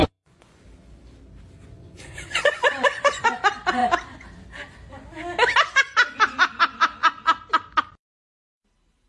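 A person laughing in two bouts of quick, evenly spaced 'ha-ha' pulses, the first about two seconds in and the second, longer and louder, about six seconds in, then cut off abruptly.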